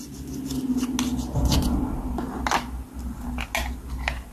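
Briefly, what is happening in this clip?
Small plastic toy-kitchen pieces (toy food, a pot, utensils) clicking, tapping and scraping against each other as they are handled and set in place.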